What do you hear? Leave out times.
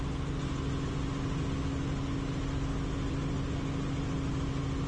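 Helicopter in flight, a constant loud mechanical drone with two steady low hums and no change in level.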